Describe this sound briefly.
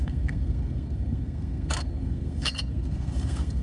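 Tent pole sections clinking and knocking against each other as they are handled and pulled from a carry bag, a dozen or so sharp separate clinks, over a low rumble of wind on the microphone.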